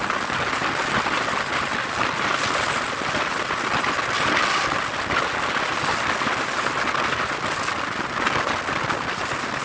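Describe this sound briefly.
Passenger train running at speed, heard from an open carriage window.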